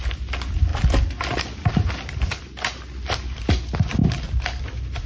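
Large firewood rounds tumbling down a steep slope: an uneven series of thuds and knocks as they bounce over the ground and brush, with one loud thud about halfway through as a round crashes into the pile of rounds at the bottom.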